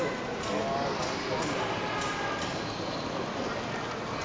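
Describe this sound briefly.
Steady crowd chatter in a large exhibition hall, with short hissing puffs at uneven intervals from a vertical-boiler live-steam model locomotive running on its track.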